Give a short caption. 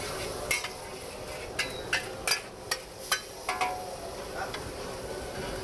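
Metal spatula scraping and clanking against a large steel wok as noodles are stir-fried, with irregular sharp knocks over a steady sizzle of frying.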